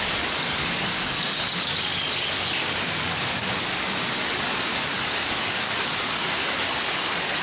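Steady outdoor background hiss, with a brief high, finely ticking sound from about one to two and a half seconds in.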